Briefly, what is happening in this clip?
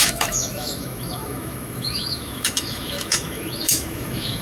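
Clicks and knocks of a circuit board and tools being handled on a workbench.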